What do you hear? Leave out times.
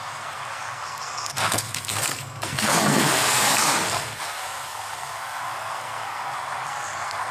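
English working cocker spaniel plunging into a brook.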